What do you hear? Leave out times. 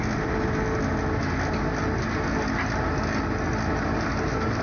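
Tourist road train under way, its engine and the open trailer cars running with a steady rumble and rattle, heard from on board.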